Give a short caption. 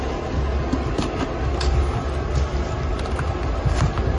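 A Yorkshire terrier puppy's paws scrabbling on artificial turf and the pen wall.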